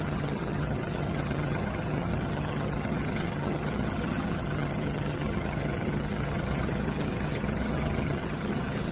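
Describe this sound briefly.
Farm tractor engine running steadily as the tractor drives over ploughed ground.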